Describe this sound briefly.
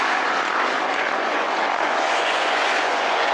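Enduro motorcycle engines running and revving as bikes race along the course.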